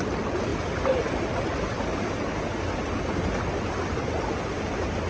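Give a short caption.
Steady rush of flowing river water.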